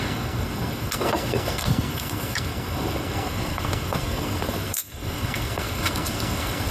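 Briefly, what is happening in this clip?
Scattered light clicks and metallic taps as a replica Insight WMX200 weapon light is handled and its hinged rail mount is fitted onto a rifle's rail.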